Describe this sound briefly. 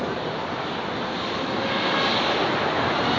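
Jet engines of an ITA Airways Airbus A350 spooling up for takeoff.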